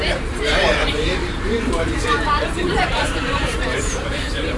inside a caged bus that is packed with international visitors that drives thru an ape territory.
international sound scapes - social ambiences and topographic field recordings